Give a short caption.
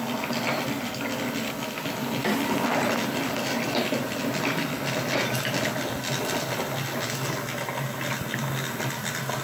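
Battery-powered toy train running around a wooden track: a small motor humming steadily, with scattered clicks as the engine and cars roll over the track joints.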